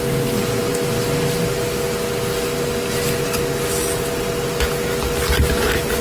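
A printed circuit board being handled and turned over, giving a few light clicks and knocks; the loudest comes about five and a half seconds in. A steady tone sounds underneath.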